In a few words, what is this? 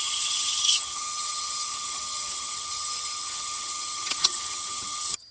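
lathe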